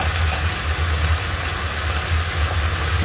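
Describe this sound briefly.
Chopped vegetables sizzling in a non-stick frying pan while a metal spoon stirs and mashes them.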